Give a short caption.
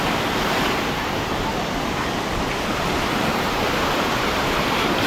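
Small Gulf surf breaking and washing up the sand at the water's edge, swelling now and then as a wave comes in, with wind buffeting the microphone.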